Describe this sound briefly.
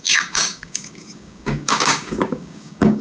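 Slime being squished and stretched by hand, giving irregular sticky clicks, pops and short squelches.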